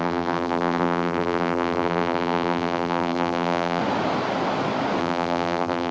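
Creek in flood after heavy rain, muddy water rushing steadily over rocks.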